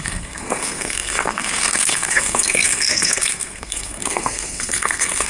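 Puppies rummaging and scuffling over dry debris and rubble: scattered rustling, crackling and small clicks, busiest about one and a half to three and a half seconds in.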